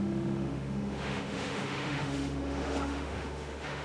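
A strap being fed through its buckle and pulled tight on a padded board leg splint, soft rustling and scraping strokes, over a steady low hum that fades near the end.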